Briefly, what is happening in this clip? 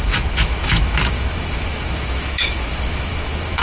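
Scattered light clicks and ticks of a small screwdriver, screws and metal parts on the aluminium backlight frame of an LCD panel, as the screws holding the lamp reflectors are taken out.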